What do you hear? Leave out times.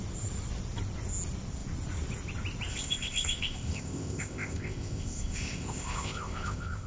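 Pond-side ambience: a steady high insect drone over a low rumble.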